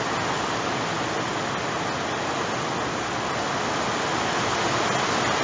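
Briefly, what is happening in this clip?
Steady rain falling, an even hiss with no let-up.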